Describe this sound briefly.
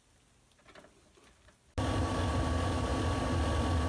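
A few faint clicks of screwdriver work.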